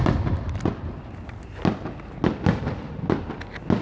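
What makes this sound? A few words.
fireworks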